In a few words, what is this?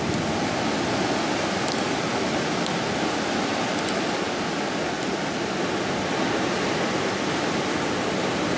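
ocean waves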